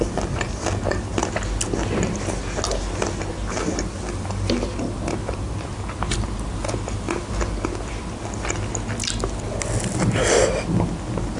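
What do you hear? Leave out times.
Close-miked biting and chewing of an Alpen Gold chocolate-coated ice cream bar, with scattered small crunches and clicks as the coating breaks.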